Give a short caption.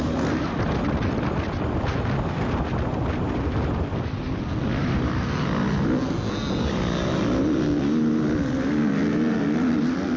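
Motocross dirt bike engine heard close up from onboard, revving up and dropping back repeatedly as the rider works the throttle and gears, with other dirt bikes running just ahead.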